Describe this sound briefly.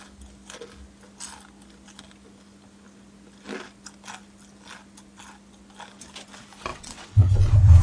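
Close-up chewing of crispy boneless fried chicken.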